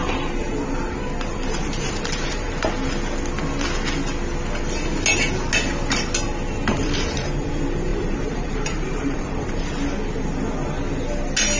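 Bhakri sizzling in oil on a hot iron tawa, with a metal spatula scraping and clinking against the griddle as the flatbread is flipped about five and a half seconds in and pressed again near the end.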